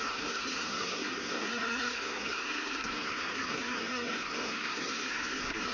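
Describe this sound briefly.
Dirt bike engine running steadily while being ridden along a rough forest trail, its revs changing little.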